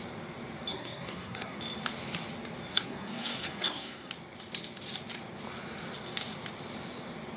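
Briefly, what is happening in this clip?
Sheet of paper being folded and creased by hand on a hard floor: irregular rustling and crinkling, with scattered sharp taps and clicks.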